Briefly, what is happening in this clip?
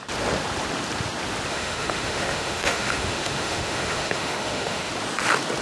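Four or five sharp knocks.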